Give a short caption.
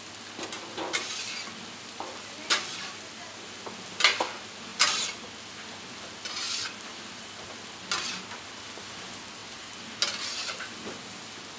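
A metal spatula and scraper chop scrambled egg in a large iron pan.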